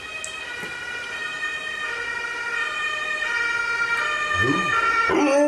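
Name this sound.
dog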